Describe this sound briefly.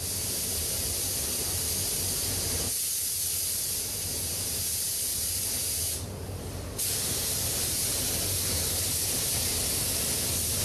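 Gravity-feed paint spray gun hissing with compressed air as a coat of sealer primer goes on, over a low steady hum.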